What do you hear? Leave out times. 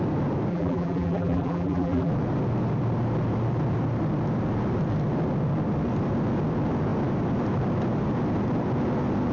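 Steady engine and tyre noise heard from inside a vehicle cruising on a motorway: a constant low drone that does not change.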